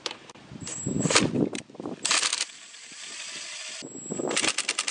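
Cordless impact driver with a hex nut-driver bit driving screws to fasten a foundation vent grille to the wall: short bursts of motor whir, then rapid even clicking hammering near the end as a screw tightens.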